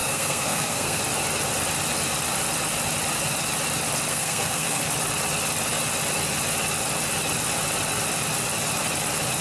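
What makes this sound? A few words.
drag car engine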